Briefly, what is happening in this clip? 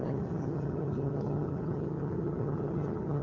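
Steady cabin noise of an airliner in flight: engine and airflow noise with a low hum.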